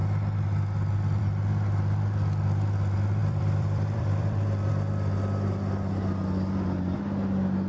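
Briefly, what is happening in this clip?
John Deere 8320 tractor's six-cylinder diesel engine running steadily under load while pulling a disc harrow through stubble.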